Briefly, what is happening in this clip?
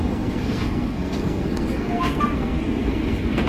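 Steady low rumble of a Vande Bharat Express coach on the move, heard from inside the carriage, with a few faint clicks.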